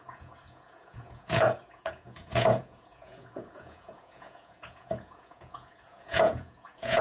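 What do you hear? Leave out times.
Kitchen knife chopping a peeled onion on a wooden cutting board.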